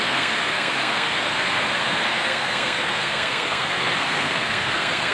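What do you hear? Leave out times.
Heavy downpour, with muddy runoff rushing down a flight of outdoor steps: a loud, steady rush of water.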